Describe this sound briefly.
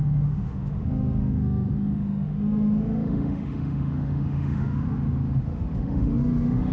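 Dodge Challenger R/T's 5.7-litre HEMI V8, heard inside the cabin.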